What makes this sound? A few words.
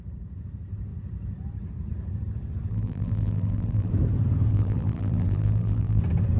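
truck engine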